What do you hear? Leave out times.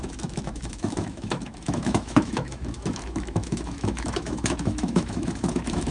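Young racing pigeon pecking a mix of peas and grains out of a palm: quick, irregular clicks of the beak on seeds and skin.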